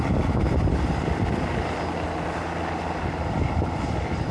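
A distant helicopter carrying a survey cable over a river, its rotor and engine making a steady low drone. Louder irregular rumbles come over it in the first second and a half.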